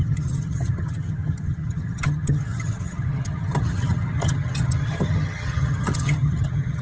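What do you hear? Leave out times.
Scattered metallic clicks and clinks of tools and parts being worked in an engine bay during a starter removal, over a steady low hum.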